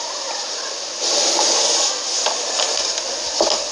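Pencil lead scratching across paper while drawing the straight lines of a table border, with one longer stroke about a second in, then a few light sharp clicks near the end.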